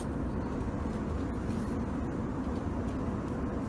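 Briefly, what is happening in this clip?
Steady airliner cabin noise: a constant low rumble and hiss heard from a passenger seat.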